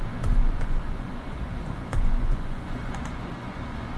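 A few scattered, sharp clicks of a computer mouse and keyboard as a web page is navigated, one near the start, two around two seconds in and a quick pair near the end, with a couple of soft low thumps on the desk in between.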